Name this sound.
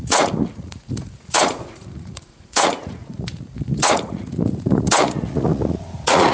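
pistol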